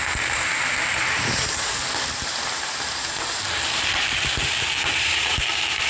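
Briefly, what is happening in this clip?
Cauliflower stems, aubergine and potato sizzling steadily in hot oil in a steel wok, with a couple of short clicks.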